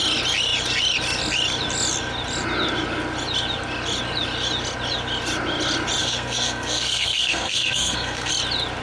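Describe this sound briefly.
A flock of evening grosbeaks calling.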